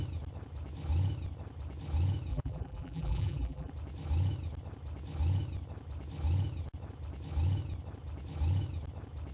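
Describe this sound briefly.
Blown Camaro engine with a chrome roots-type supercharger running at idle, loud and lumpy.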